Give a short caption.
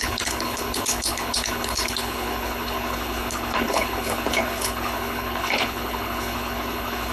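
Small plastic jar of acrylic nail powder being handled and opened.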